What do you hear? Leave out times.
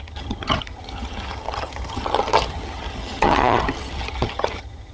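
Food preparation with plastic containers.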